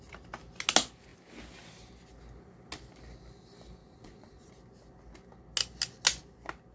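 Sharp plastic clicks and snaps as a DVD is pressed and pried off the centre hub of its plastic case tray. There is a loud click about a second in and a quick run of clicks near the end.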